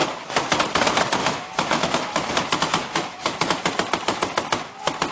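Heavy automatic-weapons fire: rapid, overlapping shots, many a second, easing briefly near the end.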